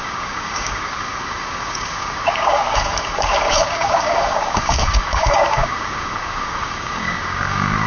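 Muffled underwater crunching and clicking of creek gravel and stones as a person wades past close by, with a few heavy thumps about four and a half seconds in.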